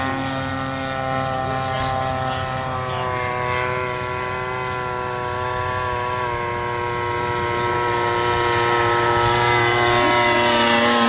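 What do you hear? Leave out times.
Radio-controlled scale model of the Dormoy Bathtub in flight, its motor and propeller running steadily.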